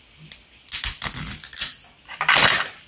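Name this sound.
plastic pieces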